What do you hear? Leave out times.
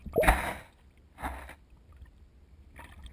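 Muffled underwater sound from a submerged camera in shallow water: a steady low rumble of moving water with a dozen or so sharp knocks and clicks scattered through it.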